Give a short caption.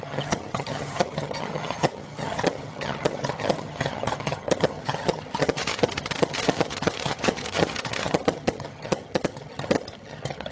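Jorge Tarantula category II firework going off: a dense, unbroken stream of crackling pops with louder bangs scattered among them, as its bursts of crackling stars break overhead.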